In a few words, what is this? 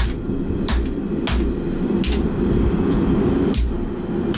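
hammer on anvil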